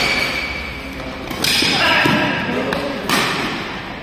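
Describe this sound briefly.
Badminton rackets hitting the shuttlecock in a doubles rally.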